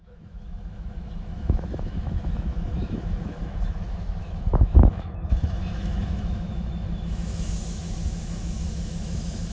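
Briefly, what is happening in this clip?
EMD GR12W diesel-electric locomotive's engine running steadily at low throttle as it creeps forward, a deep even rumble.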